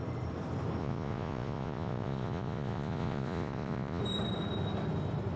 Recorded on the St Anthony Parkway Bridge above the Northtown Rail Yard. Several trains can be heard. Some are stopping, some are passing through, and one down the line was forming a train. Bridge vehicle traffic and wildlife can also be heard.
Minnesota, United States, 17 March